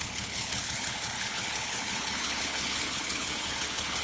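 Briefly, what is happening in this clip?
Cummins ISX15 inline-six diesel engine running steadily at idle, with even firing pulses.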